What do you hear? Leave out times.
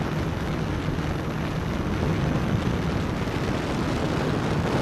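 S650 hexacopter's six electric motors and propellers running in flight: a steady hum over a dense rushing noise, heard from a keychain camera mounted under the battery, right beside the propellers.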